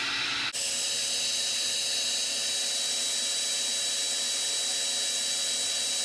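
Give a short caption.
Handheld hair dryer running on its highest heat setting.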